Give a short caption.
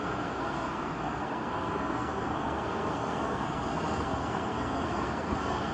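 Engine of a hi-rail boom truck running steadily, heard as an even mechanical noise with no sharp events.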